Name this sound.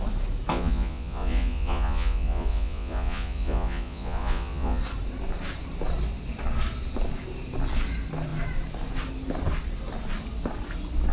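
footsteps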